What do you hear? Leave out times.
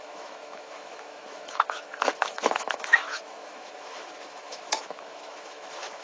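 Spatula scraping and tapping against a stainless steel mixing bowl as thick egg white batter is scooped into a silicone loaf pan.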